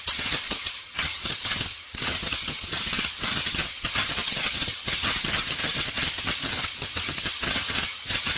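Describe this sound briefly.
Handheld crackling firework spraying sparks: a dense, fast crackle of countless small pops, steady and loud.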